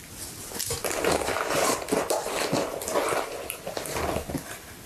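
Close-miked rustling and crinkling of soft fabric being handled, a scrunchie and a silk headband, with irregular small crackles throughout.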